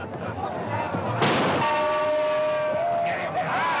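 Crowd at a boxing match cheering and yelling, starting suddenly about a third of the way in, with one voice holding a long shout that rises in pitch before it breaks off.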